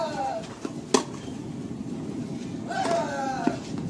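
A tennis ball is struck by a racket about a second in, a single sharp crack during a clay-court rally. Around it come two drawn-out cries with wavering, falling pitch, one at the start and one about three seconds in, from an unseen source.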